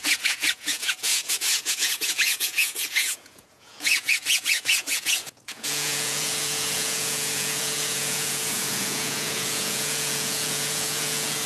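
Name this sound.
scrub brush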